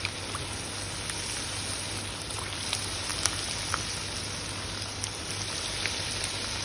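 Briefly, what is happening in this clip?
Batter-coated chicken pieces shallow-frying in hot oil in a pan: a steady sizzling hiss dotted with small crackles and pops.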